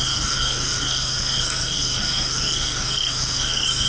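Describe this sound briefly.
Insects chirping in a steady outdoor chorus: a regular, evenly pulsed chirp over a continuous higher hum.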